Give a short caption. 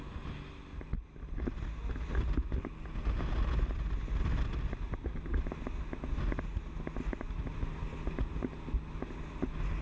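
Small speedboat's engine running at speed with a steady drone, over water rushing past the hull and heavy wind on the microphone.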